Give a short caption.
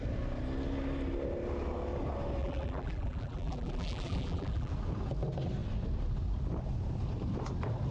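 Small fishing boat's motor running under way, with strong wind buffeting the microphone and water rushing past the hull.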